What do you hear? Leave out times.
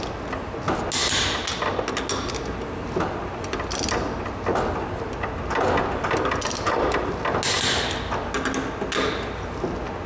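Ratchet of a click-type torque wrench clicking in short, irregular bursts as wheel nuts are tightened to 100 foot-pounds.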